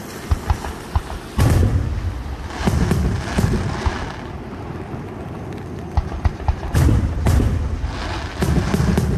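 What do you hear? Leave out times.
Fireworks display.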